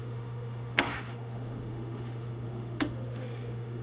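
A metal spoon clinks twice against the side of a stainless steel pot while stirring thick beans, once about a second in and again about three seconds in, over a steady low hum.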